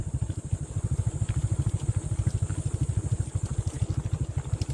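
Small motorcycle engine running steadily under way, with a rapid, even exhaust beat.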